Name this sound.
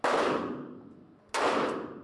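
pistol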